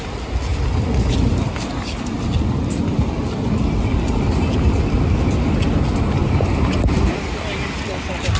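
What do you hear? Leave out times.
City street traffic noise, mostly a low steady rumble, heard while walking across a road.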